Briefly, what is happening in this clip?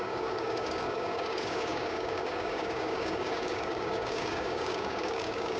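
Older Ecotec A3 pellet burner running on test in a wood boiler: a steady mechanical hum with a constant low tone.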